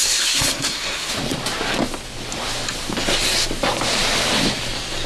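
A person shifting position on a padded vinyl treatment table: rustling of clothing and padding, with a few light clicks and knocks. A faint low steady hum sets in about halfway through.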